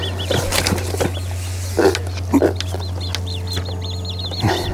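A small bird chirping in a quick repeated series over a steady low hum, with a few sharp knocks in the first half.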